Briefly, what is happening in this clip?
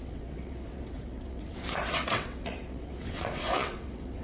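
Kitchen knife slicing a tomato on a plastic cutting board: a series of irregular cuts, each ending in a sharp knock of the blade on the board, sometimes two in quick succession.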